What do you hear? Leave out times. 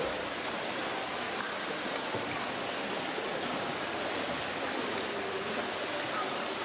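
A swimmer's front crawl arm strokes and kicks splashing in a pool: a steady wash of churning water.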